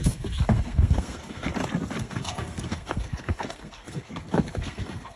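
Footsteps crunching and knocking on a loose, rocky mountain trail, in an irregular walking rhythm of a few steps a second.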